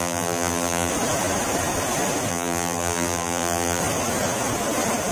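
Water rushing and churning out below a canal sluice gate, a steady, loud white-water sound.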